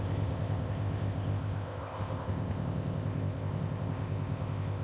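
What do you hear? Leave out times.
Polaris ATV engine revving under load as the quad crawls over fallen logs.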